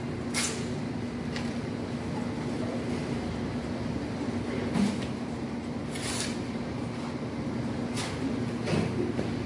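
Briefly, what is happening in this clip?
Irregular sharp scrapes and knocks of masonry work, a trowel or shovel working mortar and concrete hollow blocks being set down, over a steady machine hum.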